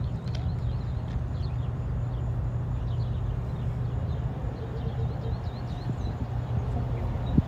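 A steady low rumble from distant diesel locomotives approaching, with small birds chirping over it. A couple of low thumps come near the end.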